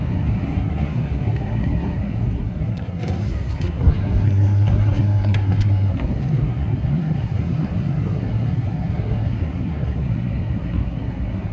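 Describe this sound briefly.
Pickup truck's engine and road noise heard from inside the cab while driving: a steady low rumble with scattered small clicks and knocks.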